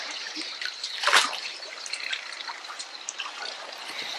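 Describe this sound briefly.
Sea waves washing in over a rocky shore: a loud, even rush that slowly fades.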